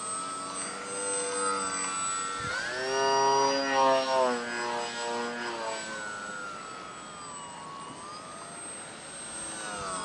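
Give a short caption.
Grayson Hobby GH2217-09 brushless motor and 10x5 propeller of a foam-board RC plane whining in flight, its pitch rising and falling as the throttle is worked through 3D manoeuvres.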